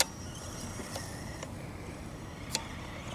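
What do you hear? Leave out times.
Brushless electric motor of a 1/16 Traxxas Mini E-Revo RC truck whining briefly as the truck pulls away, over a steady low rumble.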